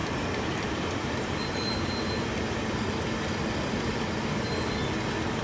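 Automatic tortilla machine running: a steady, dense mechanical noise from its motor and wire-mesh conveyor, with a faint high whine for a couple of seconds in the middle.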